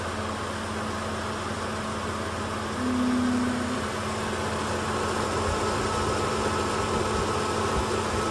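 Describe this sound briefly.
2004 Dodge Dakota pickup's engine idling steadily, heard under the open hood.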